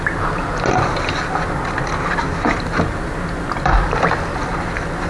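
A metal spoon stirring watermelon chunks in water in a stainless steel bowl: a few light clinks of the spoon against the bowl, the sharpest just before four seconds in, over faint stirring.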